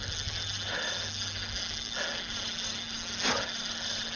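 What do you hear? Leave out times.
Spinning reel working against a hooked striped bass, the line under tension, over a steady hiss.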